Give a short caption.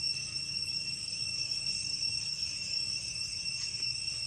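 A steady, high-pitched insect drone of two even tones, over a low rumble.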